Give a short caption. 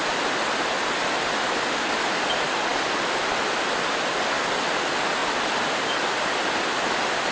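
Small mountain stream rushing steadily down rocky cascades, a constant even roar of falling water.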